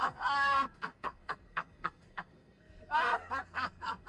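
A man laughing hysterically in a high-pitched cackle: a loud whoop at the start, then quick short bursts about four a second, with a second loud whoop about three seconds in.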